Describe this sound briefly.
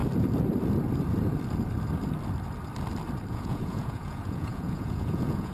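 Rushing wind and road rumble on a handlebar-mounted action camera's microphone while a bicycle rides through city traffic.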